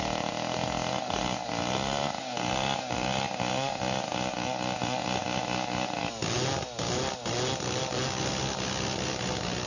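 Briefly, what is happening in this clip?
Large two-stroke chainsaw cutting through a teak log at high revs under load.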